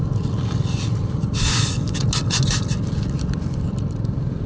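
Small twig fire crackling under a pot of instant noodles, with a short hiss about one and a half seconds in and a few sharp crackles just after it. A low, steady rumble runs underneath.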